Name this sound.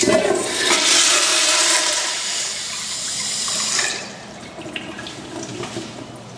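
toilet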